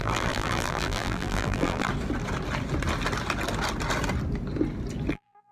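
Close-up crunching and crackling of crispy fried chicken being torn apart and chewed, mixed with the crinkle of paper wrappers, in a rapid, dense run. It cuts off suddenly near the end.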